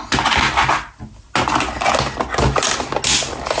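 Small clear plastic storage box being handled, with coins and paper shifting inside in a run of quick clicks and rattles. The lid shuts with a sharp plastic click about three seconds in.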